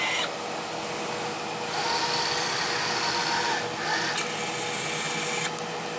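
Thermo CRS F3 robotic arm's joint motors whining in short runs as the arm moves, starting and stopping three times and ending in a click about five and a half seconds in, over a steady low electrical hum.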